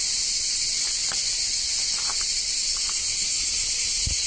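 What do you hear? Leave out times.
A steady, high-pitched chorus of insects calling from the surrounding scrub and trees.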